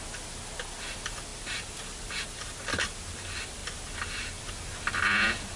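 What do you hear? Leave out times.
Light ticks and clicks from hands working a pool equipment lid and its metal clamp ring.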